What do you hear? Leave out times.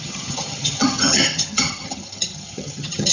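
Chopsticks clicking and scraping against a stainless steel tray and its wire rack: an irregular run of sharp clinks and clatter, in bunches.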